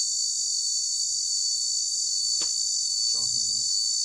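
A chorus of insects shrilling in a steady, unbroken high-pitched band, with a faint click about two and a half seconds in and soft voices near the end.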